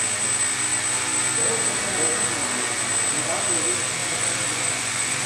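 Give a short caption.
HK 550 mm quadcopter's four 750Kv brushless motors spinning 12x6 APC propellers in a low hover, a steady multi-tone whir whose pitch rises and falls as the flight controller adjusts motor speed.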